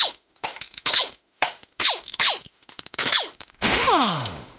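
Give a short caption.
Pneumatic impact wrench zipping out the bolts of the belt tensioner and idler pulley, run in about six short bursts.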